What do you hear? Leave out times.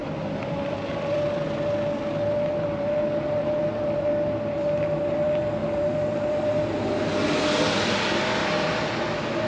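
Road traffic noise from cars along the roadside, with a steady electric-bike assist motor whine that creeps slightly upward in pitch.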